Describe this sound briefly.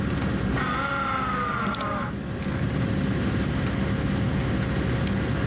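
Heavy diesel recovery machinery, tow trucks and excavators, running steadily while hoisting a sunken excavator out of the ice.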